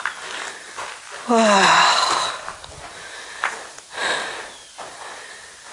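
A person breathing, with one breathy, falling "wow" about two seconds in, a single sharp click about a second later, and another breath just after.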